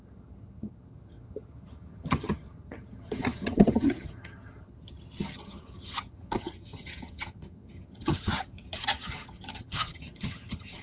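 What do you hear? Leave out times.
Gloved hands handling a cardboard gift box and its packaging: paper and fabric rustling and scraping, broken by short knocks.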